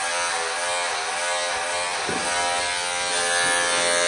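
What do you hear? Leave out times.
Wahl electric pet clippers running with a steady buzz, the pitch dipping slightly now and then while clipping a cat's long coat.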